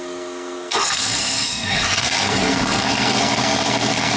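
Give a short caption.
Freshly built BMW 319 2.0-litre straight-six on a dyno, started for the first time.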